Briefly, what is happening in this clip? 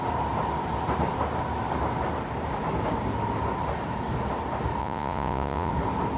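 Interior running sound of a Kawasaki Heavy Industries & Kinki Sharyo C151 metro train: steady wheel-and-rail rumble with a strong traction-motor whine that rises slowly in pitch as the train gathers speed.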